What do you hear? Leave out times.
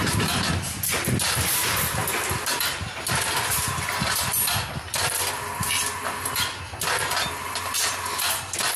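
Electric rebar bending machine running with a steady hum while a steel reinforcing bar is bent into a circular ring, the bar knocking and clanking irregularly against the machine's turntable and pins.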